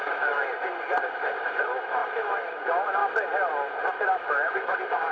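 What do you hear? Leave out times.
Voices coming over a two-way radio's speaker, thin and band-limited under a constant hiss.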